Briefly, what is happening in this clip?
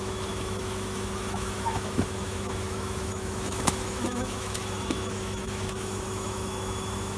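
Steady buzzing drone of a honey bee colony in an opened fallen tree hive.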